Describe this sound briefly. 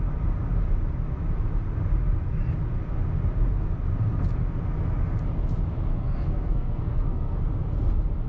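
Car interior road and engine noise while driving: a steady low rumble.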